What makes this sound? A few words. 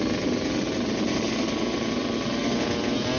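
motorcycle engine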